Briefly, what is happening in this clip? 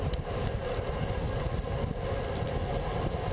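Steady wind and road noise on a handlebar-mounted action camera's microphone as a bicycle rolls along asphalt: an even, unbroken rumble.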